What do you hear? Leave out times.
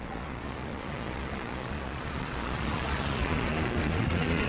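Traffic passing on a city street.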